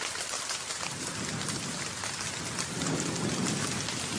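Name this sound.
rain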